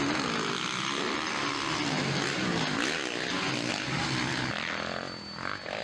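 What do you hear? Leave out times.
Motocross dirt bike engines revving as riders race around the track, the pitch rising and falling with throttle and gear changes.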